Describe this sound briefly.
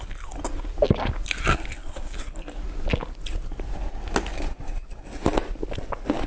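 Scraped freezer frost crunched and chewed close to the microphone: a dense, continuous run of crisp crackles and crunches as each mouthful is bitten down.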